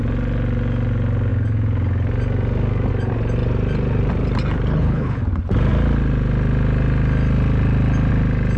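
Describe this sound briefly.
ATV engine running steadily under way.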